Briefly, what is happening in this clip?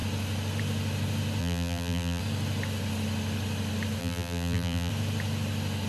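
BMW M5 Competition's 4.4-litre twin-turbo V8 running steadily at low revs with no revving, a deep even hum.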